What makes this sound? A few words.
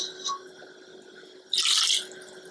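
pouring liquid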